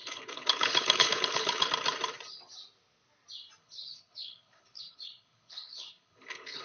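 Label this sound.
sewing machine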